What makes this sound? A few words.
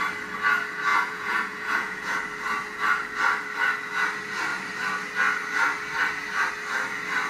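model locomotive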